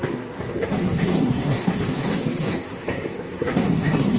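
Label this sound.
train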